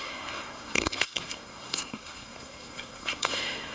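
A few sharp metallic clicks and knocks, two close together about a second in and another near the end, as the cast-iron engine block is turned over on its engine stand.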